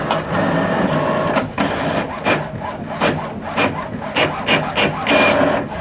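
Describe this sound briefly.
HP OfficeJet Pro 9120e inkjet printer printing a document.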